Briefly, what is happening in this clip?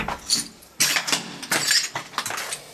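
Footsteps crunching over debris and clothing brushing against the camera: an irregular run of clicks, crunches and scrapes.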